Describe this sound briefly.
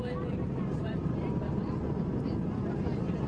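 Airbus A319's twin jet engines at takeoff thrust, heard from inside the cabin over the wing: a loud, steady noise through the takeoff roll and lift-off.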